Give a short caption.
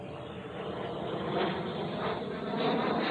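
JETFAN-130 electric ducted fan of an RC jet model flying a pass.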